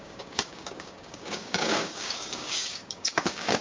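Cardboard shipping box being opened by hand: rustling and scraping of cardboard and packing, with a sharp click about half a second in and a few quick knocks near the end.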